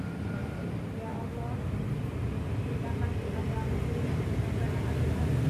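A voice leading a group prayer, low and muffled, over a steady low rumble.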